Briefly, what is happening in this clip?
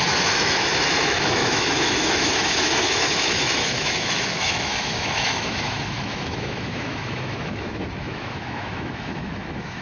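Boeing 747 freighter's four jet engines on landing approach.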